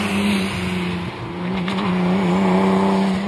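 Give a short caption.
Track cars driven hard past one after another, including a new BMW M3 and a McLaren supercar. Engine notes climb and drop in pitch through repeated gear changes, peaking as each car goes by.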